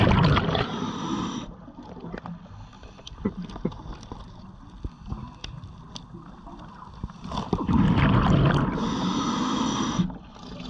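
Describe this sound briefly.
Underwater scuba breathing through a regulator.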